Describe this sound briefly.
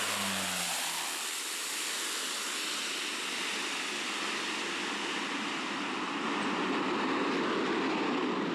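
Twin-engine turboprop landing: its engine and propeller noise grows from faint to loud as it comes in, touches down and rolls toward and past the runway edge.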